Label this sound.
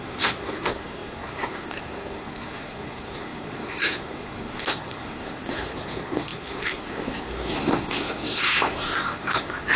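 paper rubbing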